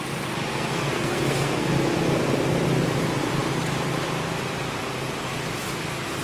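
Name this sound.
vehicle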